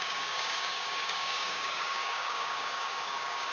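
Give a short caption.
Model train running out along the track.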